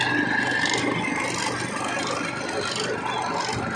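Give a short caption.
Hand-cranked cotton candy machine running: the crank wheel and drive spinning the heated spinner head, a steady whirring with light rattling and scraping.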